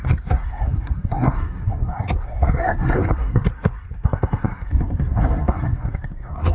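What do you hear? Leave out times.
Paintball markers firing rapid strings of shots, the strings starting and stopping throughout.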